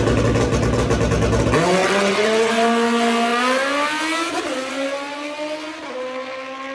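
Suzuki Hayabusa drag bike launching off the line. A loud, rough blast at the start gives way to engine revs climbing in pitch, dropping twice at gear changes, and fading as the bike pulls away down the strip.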